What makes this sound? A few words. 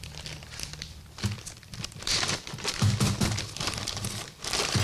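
plastic bag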